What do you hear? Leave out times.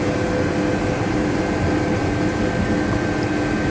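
Von Roll Mk III monorail car running at steady speed, heard from inside the car: a steady whine of several fixed tones over a constant rumble of running gear.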